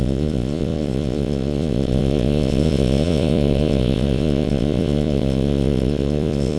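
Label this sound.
car interior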